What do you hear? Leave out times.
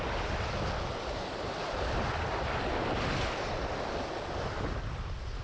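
Wind buffeting the microphone over the wash of waves against jetty rocks, a continuous rough rumbling noise.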